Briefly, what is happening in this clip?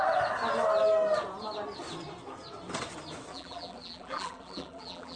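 Chickens calling in the yard.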